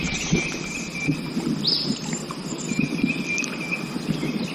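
Calm river ambience aboard a drifting kayak. A high, thin trill starts and stops repeatedly, and a single rising whistle comes about one and a half seconds in. Soft, scattered low knocks are heard throughout.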